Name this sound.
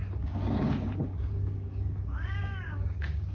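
cat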